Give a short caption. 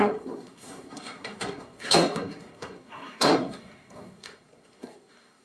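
Sheet-metal blower door panel of a Rheem gas furnace being wiped with a rag and fitted back onto the furnace cabinet: a string of knocks, clunks and scrapes.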